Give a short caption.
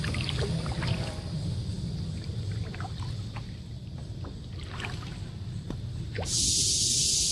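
Small drips, ticks and light splashes of water around a kayak over a low rumble.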